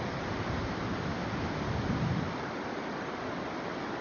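Steady rush of a small river running over rocks and rapids, with a low rumble underneath that fades out about halfway through.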